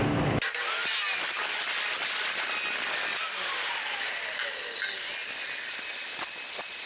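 Handheld angle grinder running, its disc grinding into a steel square pipe to cut a marking notch, starting about half a second in.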